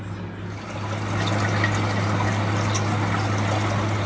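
Cold tap water running and splashing onto cut watermelon rinds in a stainless steel colander; it gets louder about a second in and stays steady. A steady low hum runs underneath.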